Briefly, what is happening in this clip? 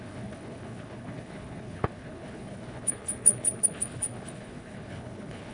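Baby long-eared hedgehog calling for its mother with rapid, very high-pitched peeps, in two runs of about six each, the distress call of a hoglet separated from its mother.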